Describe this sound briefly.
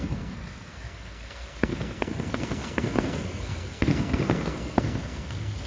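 Aerial fireworks display: shells bursting with sharp bangs at uneven intervals, about half a dozen of them, over a continuous crackling hiss.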